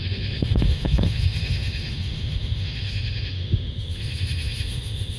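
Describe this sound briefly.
Twilight chorus of cicadas and other insects.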